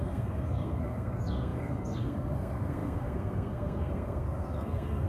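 Outdoor ambience with a steady low rumble, and two quick downward-sweeping bird chirps about one and a half seconds in.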